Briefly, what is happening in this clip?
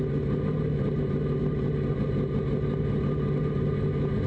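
Race truck engine running hard at a steady, loud pitch.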